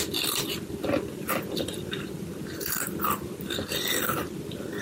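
A stacked potato crisp bitten off with a sharp crunch, then chewed, with several more crunches that grow fainter near the end.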